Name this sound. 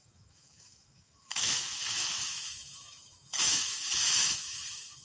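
hoe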